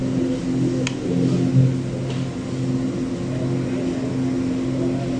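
Steady mechanical hum of a small motor or appliance running, with one sharp click about a second in.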